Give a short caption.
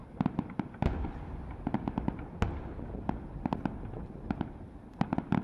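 Aerial firework shells bursting: a rapid, irregular run of sharp bangs and crackles.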